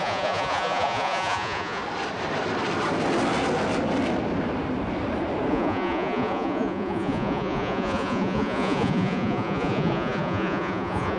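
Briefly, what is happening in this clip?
McDonnell Douglas F/A-18 Hornet twin-engine jet flying a display pass: loud, steady jet engine noise that rises and falls slowly as the aircraft moves.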